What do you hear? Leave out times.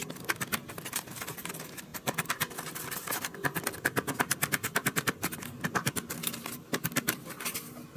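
Wooden pestle pounding and stirring a wet tomato and egg mash in a plastic tub.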